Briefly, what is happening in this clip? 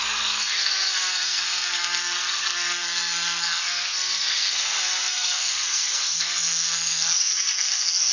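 Dremel rotary tool with a cutoff wheel cutting a slot into a foil-covered wooden lure body. It runs in three spells.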